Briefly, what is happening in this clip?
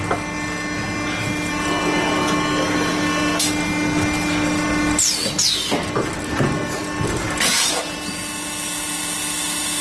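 Hydraulic extrusion blow moulding machine cycling, its hydraulic system humming steadily.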